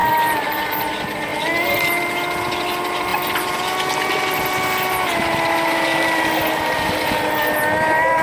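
Outboard motor of an RNLI inflatable inshore lifeboat running at speed, heard from a distance, a steady whine whose pitch drops and rises a few times. It grows louder near the end.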